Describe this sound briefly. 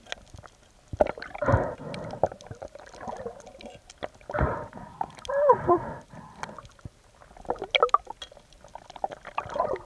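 Seawater sloshing and gurgling around a spearfisher's action camera at the surface and just under it, in irregular bursts.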